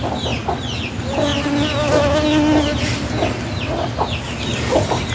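A bee buzzing close by at an orange blossom. A steady hum holds for about a second and a half near the middle. Short, high, falling chirps repeat throughout.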